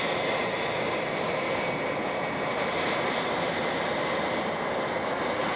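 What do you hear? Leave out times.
Boeing 707's jet engines running as the four-engine airliner taxis close by: a steady rushing noise with a faint high whine.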